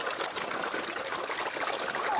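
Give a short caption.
A herd of pigs eating wet feed at a trough and off the ground, a steady, dense wet slurping and chewing made of many small smacks and clicks.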